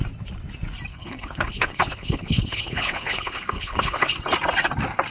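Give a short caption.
Donkeys pulling wooden carts on a dirt track.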